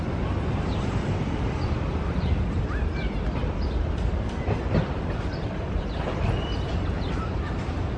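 A steady outdoor din of low rumble and hiss, with many short, high bird chirps scattered over it and an arched chirp near the end.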